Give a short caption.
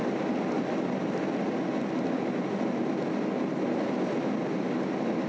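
Steady cabin noise inside a Boeing 767-300 climbing after takeoff: the even, unchanging rush of its engines and the airflow over the fuselage.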